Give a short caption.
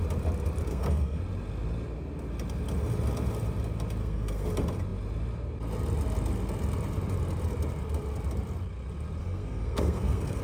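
Combine harvester's diesel engine running steadily, with a continuous mechanical clatter from its working parts, while the machine sits stuck in mud.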